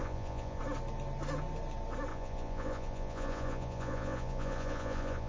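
Stepper motors of a LowRider2 CNC router driving the gantry along its axis, a pulsing buzz about three times every two seconds over a steady high whine.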